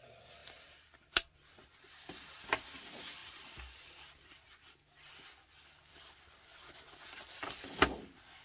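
Plastic buckles of a BabyBjörn One Air mesh baby carrier being handled: one sharp click about a second in, a couple of smaller clicks just after, then a louder clatter of knocks near the end, with mesh fabric and webbing straps rustling in between.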